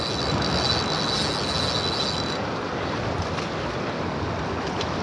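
Shallow river current rushing steadily over rocks in a riffle. A faint high steady tone stops about two and a half seconds in.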